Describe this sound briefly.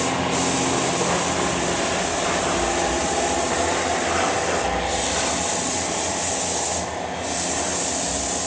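JR Hokkaido H100 diesel-electric railcar pulling away from a station.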